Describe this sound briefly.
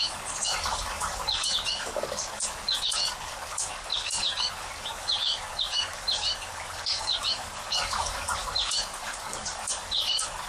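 Small birds chirping rapidly and continuously, a steady run of short, high chips. Under them is a faint background rush that swells briefly a few times.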